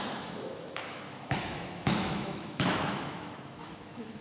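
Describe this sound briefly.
Skipping rope slapping a hard gym floor and sneakers landing during a freestyle jump rope routine: irregular sharp impacts, each with a short hall echo.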